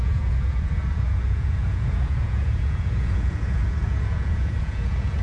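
Steady low rumble of motorcycle engines running.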